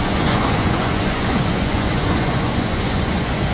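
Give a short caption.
Last tank cars of a freight train rolling past and away. The wheels on the rails make a steady low rumble that slowly fades.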